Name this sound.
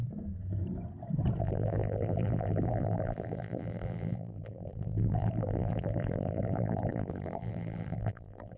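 water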